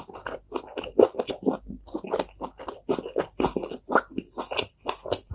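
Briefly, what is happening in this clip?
Close-miked eating of a lettuce wrap with crispy pork and raw salad.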